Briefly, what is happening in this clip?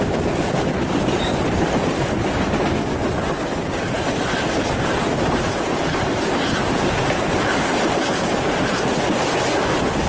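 A steam-hauled heritage train running steadily, heard from an open carriage window: the continuous rumble and clatter of steel carriage wheels on the rails, with South Australian Railways 520-class 4-8-4 steam locomotive 621 working at the head of the train.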